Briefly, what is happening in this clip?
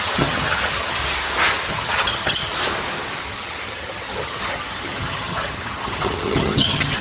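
Movement sounds from someone making their way through a cave: scattered light clicks and clinks.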